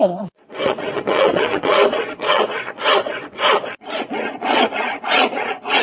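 Thin-bladed hand saw cutting through a hardwood block, in steady back-and-forth strokes about two a second that start about a second in.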